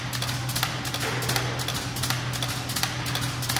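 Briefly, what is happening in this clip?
F/T brad nail forming machine running.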